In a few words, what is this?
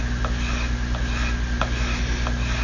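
knife sharpening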